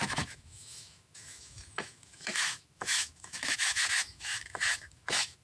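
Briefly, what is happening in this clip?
Steel wool pad and damp sand scrubbed by hand against a rusty steel crosscut saw blade, scouring off the rust.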